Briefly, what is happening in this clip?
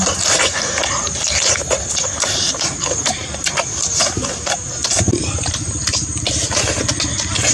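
Close-up chewing and lip-smacking: a rapid, irregular run of wet smacks and clicks from people eating with their mouths near the microphone.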